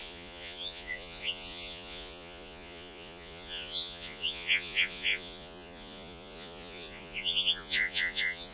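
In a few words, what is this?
songbird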